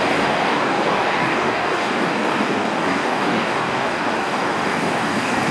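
Jet engine noise of a Boeing 767-300ER on final approach just past the observer, a steady rushing noise that eases slightly as the airliner moves off toward the runway.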